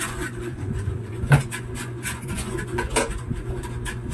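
Clear plastic wrapping crinkling and rustling as a solar floodlight is handled, in many short crackles with a sharper knock about one and a half seconds in, over a steady low hum.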